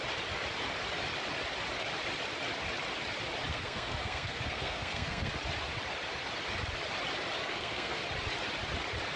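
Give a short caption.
Heavy rain falling steadily on a paved street, with rainwater running off along it.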